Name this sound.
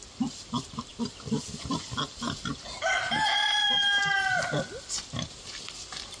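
rooster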